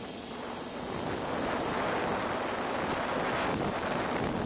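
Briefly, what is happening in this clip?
FPV quadcopter's electric motors and propellers running, heard through the drone's own camera microphone as a steady whine with a rush of propeller noise.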